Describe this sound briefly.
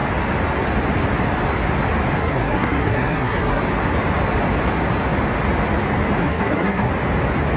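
Steady outdoor city ambience, mostly the even hum of distant road traffic.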